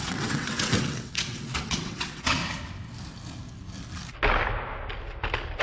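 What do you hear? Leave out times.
Skateboard wheels rolling on concrete, broken by sharp clacks and slaps of the board being popped and landing. Several loud board slaps are scattered through, with smaller clicks between them.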